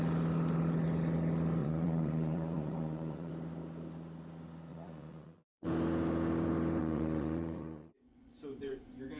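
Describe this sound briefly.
Piper Cherokee PA-28-180's four-cylinder engine and propeller at full takeoff power, heard from inside the cabin.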